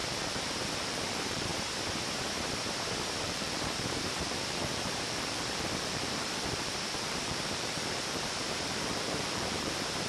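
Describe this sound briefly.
Loud, steady wind rush over the camera microphone on an open bass boat running at top speed.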